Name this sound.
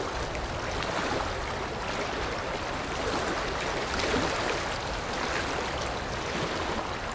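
stream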